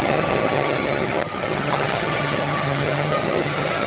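DCA electric wood router running at speed with a steady high-pitched whine, its bit cutting shallow grooves into a wooden board. A brief click about one and a half seconds in.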